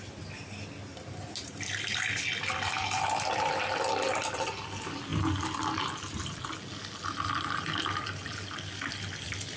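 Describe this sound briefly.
Milk poured from a steel pot into a glass mug.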